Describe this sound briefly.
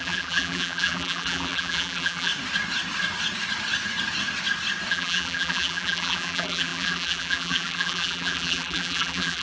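Several treadmills running together, their motors giving a steady high whine, with a fast, even beat of dogs' paws stepping on the moving belts.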